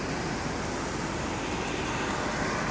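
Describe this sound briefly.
Steady rushing hiss of rain under a thunderstorm, swelling slightly now and then, with a few faint ticks.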